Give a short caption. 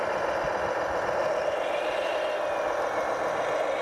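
Radio-controlled model wheel loader and truck during a chain tow: a steady engine-like drone.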